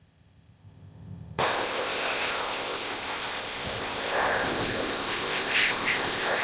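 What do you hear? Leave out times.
Gravity-fed soda blaster's compressed-air nozzle hissing as it blasts bicarb soda onto aluminium engine cases. It runs in several blasts that start and stop abruptly.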